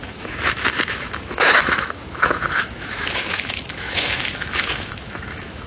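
Crinkling and crunching from hands handling a plastic squishy toy and scattering plastic sequins over slime and clay in a glass bowl: a few sharp crinkles, then a longer hissing patter in the middle.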